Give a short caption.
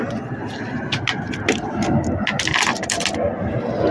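Handling noise from hand tools being carried.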